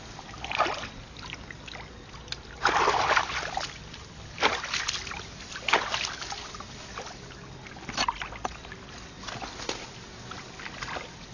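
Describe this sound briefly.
Wet, irregular squelches and splashes of a large fish being gutted and handled by hand, with scattered sharp knife clicks on a wooden chopping board.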